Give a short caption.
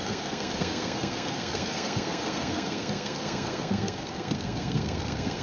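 Very heavy tropical rain pelting a car's roof and windshield, heard from inside the cabin as a steady, dense hiss.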